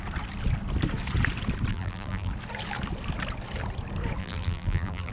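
Water lapping and splashing against a fishing kayak's hull, with wind buffeting the microphone in a steady low rumble.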